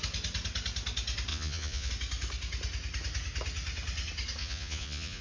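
Wind buffeting the phone's microphone: a steady low rumble with a hiss over it.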